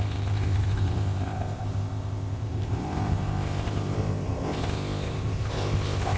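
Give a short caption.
Farm tractor's diesel engine running under load in deep mud, its pitch wavering up and down as the throttle and load change.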